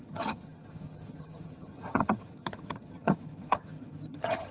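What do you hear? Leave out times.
Cast-iron bench vise being taken apart: scattered sharp metal knocks and clanks as parts are handled and a hammer taps a pin punch.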